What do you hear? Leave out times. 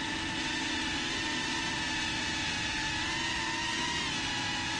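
FPV quadcopter's motors and propellers whining as recorded by the GoPro on board, the pitch wavering slightly with throttle, over a rough rumble of wind and prop wash.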